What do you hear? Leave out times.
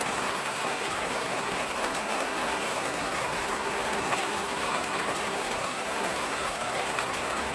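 A steady, even, rain-like hiss.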